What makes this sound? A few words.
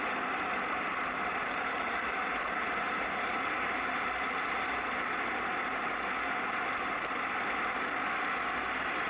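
vehicle noise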